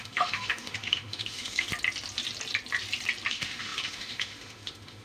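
Cumin seeds and dried red chillies sizzling and crackling in hot oil in a non-stick kadai: tempering spices for a tadka. A spatula stirs them, with a few sharp taps against the pan.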